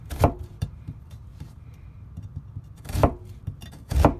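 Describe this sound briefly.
Kitchen knife chopping onion on a plastic cutting board.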